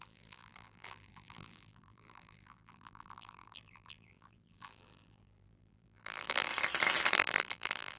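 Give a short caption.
Aerosol spray-paint can being shaken in bursts, the mixing ball rattling and clinking inside it.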